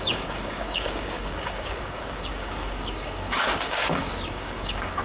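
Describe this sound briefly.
Steady high drone of insects.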